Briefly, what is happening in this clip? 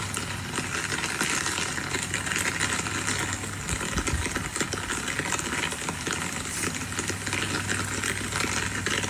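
Steady rain falling, an even hiss full of fine crackle, with a low steady hum underneath.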